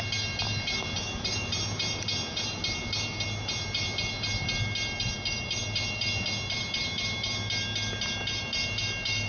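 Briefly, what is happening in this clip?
A train rolling past, its wheels clicking over rail joints in a quick, even rhythm.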